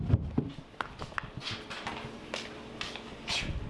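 Footsteps going down carpeted stairs: a quick run of low thuds at the start, then lighter knocks and brief rustles of clothing and handling.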